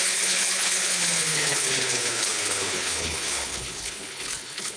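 Orbital sander switched off and spinning down: its steady whine falls in pitch and fades over about four seconds, with a few light ticks near the end as the pad slows.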